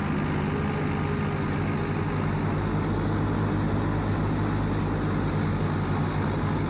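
Mahindra tractor's diesel engine running steadily at a constant speed, driving a paddy thresher that is being fed rice sheaves.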